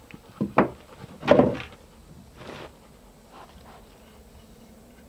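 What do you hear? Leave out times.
Scattered light knocks and taps as wooden trim is handled and pressed into place.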